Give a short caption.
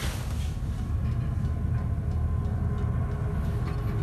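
Steady low rumble of a container ship's machinery.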